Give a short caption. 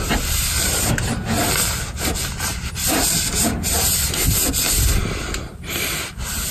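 Cloth wiping and rubbing over the metal panel inside a pickup's wheel well, in repeated strokes.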